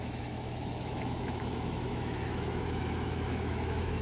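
Steady low mechanical hum, slightly louder toward the end, with no clear calls over it.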